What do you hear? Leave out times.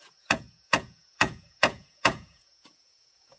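Claw hammer driving nails into a wooden railing: short runs of blows with pauses between.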